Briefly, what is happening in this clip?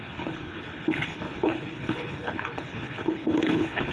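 Metal spoon stirring chickpea chaat in a plastic container.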